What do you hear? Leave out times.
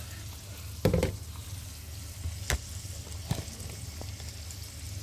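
Tofu frying in oil in a non-stick pan on a gas hob, a steady sizzle, the tofu turning golden. A few sharp knocks break in.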